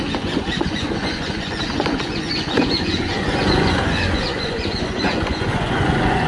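A motor vehicle's engine running as it crosses a rough hill track, with repeated short high squeaks and a few sharp knocks over the steady engine noise.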